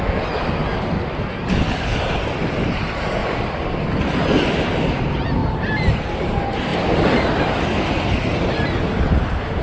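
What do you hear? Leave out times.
Lake Michigan waves washing onto the beach, with gusty wind buffeting the microphone.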